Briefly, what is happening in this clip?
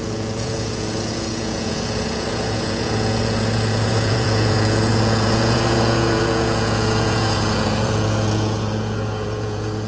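Commercial mower engines running.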